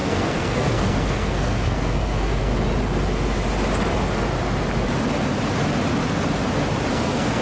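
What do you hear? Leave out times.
Loud rush and splash of water as a cargo ship's hull hits the canal in a sideways launch.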